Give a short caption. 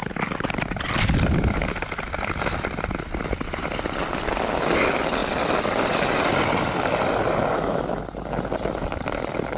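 Nordic skate blades gliding over natural ice, a steady scraping rush.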